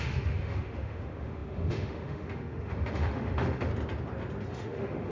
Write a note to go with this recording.
Hamburg, St.Pauli ALter Elbtunnel, a short walk downstairs, a few steps into the tunnel, then back and up with one of the larger elevators, (Sony PCM D50, Primo EM272)